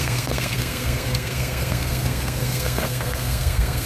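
Footsteps on a grassy dirt path with light crackling of dry corn stalks and leaves, over a steady low rumble on the microphone.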